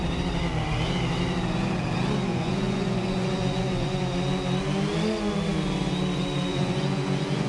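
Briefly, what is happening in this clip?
3DR Solo quadcopter's electric motors and propellers buzzing steadily, heard from the camera on board. The pitch shifts slightly as the drone adjusts throttle.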